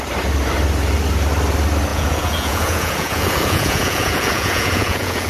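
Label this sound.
motorcycle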